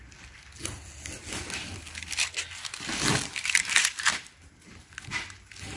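Masking tape being peeled off a painted bumper and scrunched up in the hand, making irregular crackling and tearing rustles.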